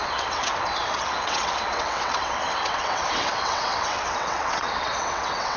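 Footsteps on a leaf-strewn woodland path with steady crunching and scattered clicks, two sharp knocks right at the start. Birds sing thin, high whistled phrases in the trees around.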